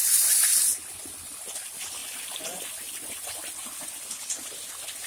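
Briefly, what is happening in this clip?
Water gushing steadily from an irrigation pump's outlet pipe into a field channel.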